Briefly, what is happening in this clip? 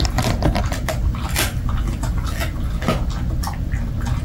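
A Jindo dog crunching and chewing a dried chicken foot treat.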